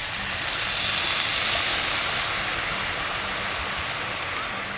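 White wine poured into a hot pan of butter, shallots and garlic, sizzling hard as it hits; the hiss swells about a second in, then slowly dies down as the wine heats.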